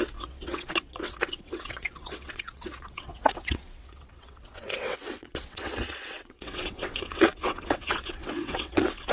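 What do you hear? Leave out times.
Close-miked chewing and crunching as a person eats crisp pan-fried dumplings, black bean noodles and kimchi: a dense run of wet crackles, crunches and bites.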